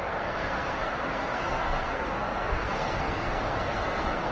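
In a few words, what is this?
city ambience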